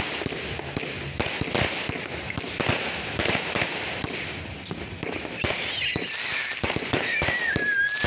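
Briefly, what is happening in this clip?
Many fireworks and firecrackers going off at once in a dense, irregular stream of bangs and crackles.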